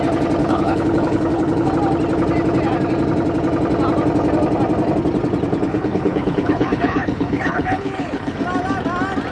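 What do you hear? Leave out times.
A motorboat's engine running steadily at constant speed, a continuous drone with a fine, even beat.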